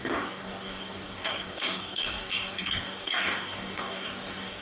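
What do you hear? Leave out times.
Metal clinking and clanking as a steel special tool is worked off the propeller shafts of a Mercruiser Bravo 3 sterndrive lower unit and handled.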